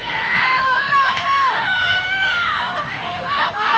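Several high-pitched voices shouting and calling over one another, players and sideline spectators yelling during soccer play.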